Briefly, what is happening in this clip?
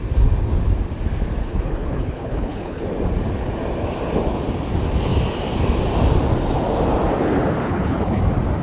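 Ocean surf breaking and washing up the sand, with wind buffeting the microphone in a steady low rumble.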